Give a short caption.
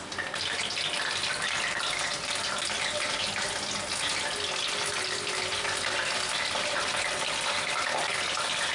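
Batter-coated soya chunks deep-frying in hot oil in a stainless steel kadai, sizzling and crackling with many small pops.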